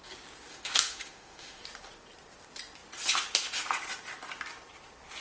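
Small paperboard playing-card box being handled and opened: one sharp click about half a second in, then a run of short, crisp papery clicks and scrapes around two and a half to three and a half seconds in.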